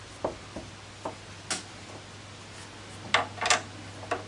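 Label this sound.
model steam engine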